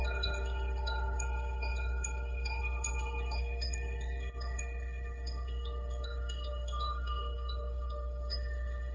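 Zaphir Sufi chime, a hand-held cylindrical chime, swung so that its clapper strikes the tuned rods inside. Many quick tinkling strikes leave overlapping ringing notes, and the strikes thin out over the seconds until a few last notes ring on. A steady low hum sounds underneath.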